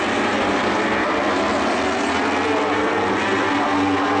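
A pack of racing motorcycles at high revs, many engines running at once, with several pitches rising and falling over one another.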